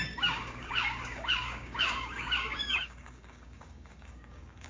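Newborn puppies crying in high, repeated squeals, about two a second, which stop abruptly about three seconds in, leaving only faint small clicks. The puppies are hungry and crying for their mothers.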